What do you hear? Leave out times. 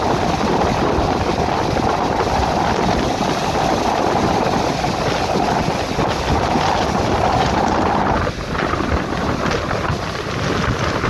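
Ocean surf breaking and washing up a sandy beach, a steady rush of churning foam, with wind buffeting the microphone.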